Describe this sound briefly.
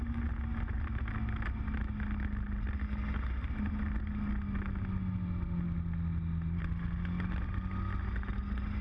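Motorcycle engine running at a steady cruising speed, heard from on board, its pitch drifting slowly up and down with the throttle.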